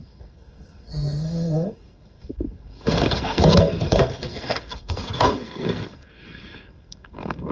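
A pug gives a short wavering grunt about a second in. Then a clear plastic takeaway container crackles and clicks loudly as it is handled, with quieter crinkling near the end.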